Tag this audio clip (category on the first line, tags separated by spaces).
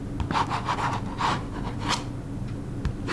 Sound effects > Objects / House appliances
writing notebook pen